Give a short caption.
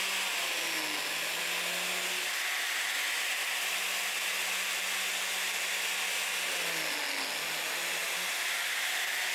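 Electric biscuit joiner running steadily with a high whine while cutting slots for 20 mm biscuits in the edge of a wooden board.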